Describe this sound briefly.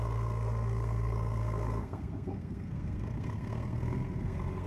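JCB 3DX backhoe loader's diesel engine running as the machine works in mud.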